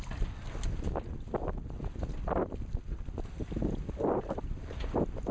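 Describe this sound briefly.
Wind buffeting the microphone in a steady low rumble.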